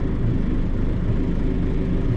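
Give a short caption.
John Deere 2755 tractor's four-cylinder diesel engine idling steadily, heard from inside the cab.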